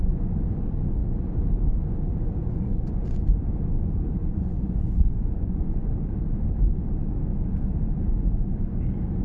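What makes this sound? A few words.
car interior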